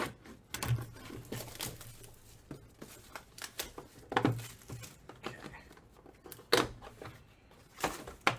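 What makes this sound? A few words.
plastic wrapper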